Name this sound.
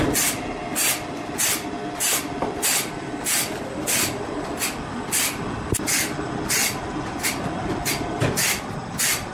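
hiss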